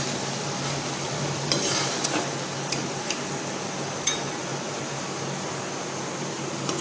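A metal slotted spoon scoops wet pork stew out of a metal kadai into a serving bowl. It gives a few scattered clinks and scrapes against the pan and bowl over a steady low hum.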